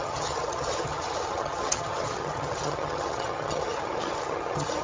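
Rice sizzling in a nonstick frying pan as it is stirred and turned with a silicone spatula: a steady low hiss with light scrapes and a sharp tick about two seconds in.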